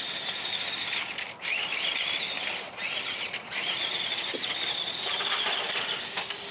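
Grave Digger Trax RC tracked toy monster truck driving on gravel: its small electric drive motors and gearboxes give a high-pitched whine. The whine cuts out briefly about one and a half, two and a half and three and a half seconds in and rises again each time the truck sets off.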